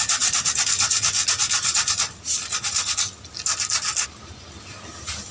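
Boiled potato being grated on the fine holes of a stainless steel box grater: quick, faint, repeated scraping strokes that thin out and stop about four seconds in.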